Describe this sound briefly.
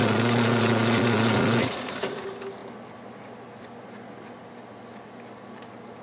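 Metal lathe running steadily, its motor and gearing giving a fixed tone with a hiss over it, while the cutting tool turns a bronze cap screw.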